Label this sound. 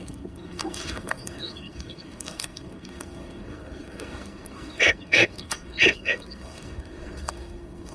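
dry grass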